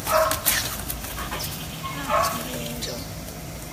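A dog whining faintly: a few short, high whimpers spread through a few seconds.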